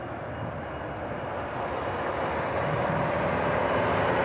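The two GE CF34-10E turbofan engines of an Embraer ERJ-195 jet airliner at takeoff thrust during the takeoff roll and lift-off: a steady jet rush with a faint whine, growing steadily louder as the aircraft comes closer.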